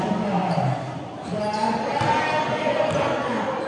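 A basketball bouncing on a painted concrete court, giving a few sharp knocks in the middle stretch, with voices or singing carrying on throughout.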